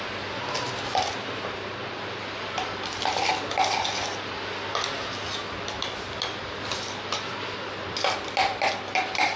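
Light metallic clinks and taps of a stainless steel tumbler and a palette knife as the tumbler is worked over a thick wet putty layer, each clink ringing briefly; a few scattered ones, then about six in quick succession near the end.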